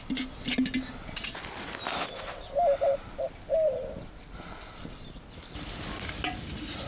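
Scattered clicks and knocks of a wooden spoon and a small clay bowl against an unglazed earthenware cooking pot as bacon goes in and is stirred. A bird calls in the background in two short bouts, about two and a half seconds in and again near the end.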